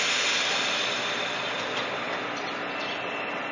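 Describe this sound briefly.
Choshi Electric Railway car 2001 standing at a platform.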